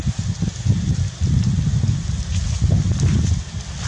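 Wind buffeting the camera microphone: a low, uneven rumble that swells and dips in gusts.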